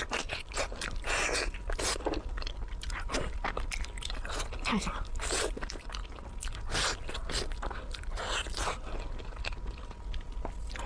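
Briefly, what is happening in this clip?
Close-miked eating of spicy sauce-glazed pig trotters: irregular bites, wet smacks and chewing.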